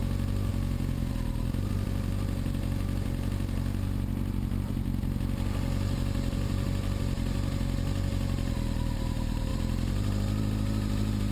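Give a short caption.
A Honda CBR954RR's inline-four engine idles at a standstill.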